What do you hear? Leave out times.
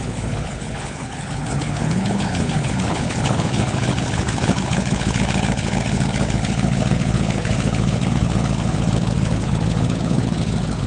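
Car engine running, revving up and easing back down a few times.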